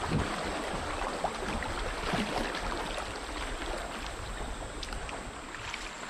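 River water rushing and lapping around a canoe's hull as it drifts through a shallow riffle, with a few faint light knocks; the water sound slowly eases as the canoe reaches calmer water.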